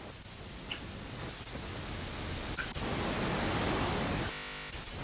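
Computer mouse button clicking: two single light clicks, then two quick pairs of clicks.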